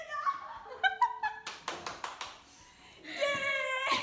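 Young women's voices laughing and shrieking without words, with a quick run of hand claps about two seconds in and a long, high held shout near the end.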